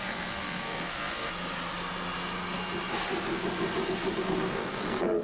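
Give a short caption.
Shay geared steam locomotive No. 14 hissing steam loudly and steadily.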